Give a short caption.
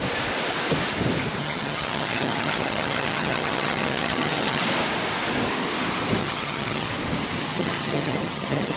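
Rough sea rushing and breaking around a sailing yacht under way, with strong wind buffeting the microphone.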